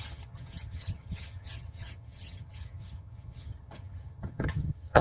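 A stain applicator on a long pole scrubbed back and forth over wooden decking boards, in quick repeated strokes of about two or three a second. It gets louder near the end, with one stronger scrape.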